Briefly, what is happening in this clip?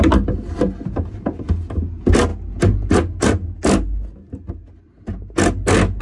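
Irregular clatter and knocks of hand work.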